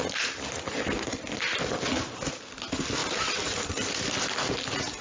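Brown packing tape being pulled and peeled off a cardboard box, the cardboard crackling and scraping under the hands: a continuous run of irregular crackles, rustles and sharp clicks.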